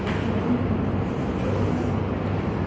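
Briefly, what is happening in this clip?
Steady room noise: a constant low hum with an even background rumble and no distinct events.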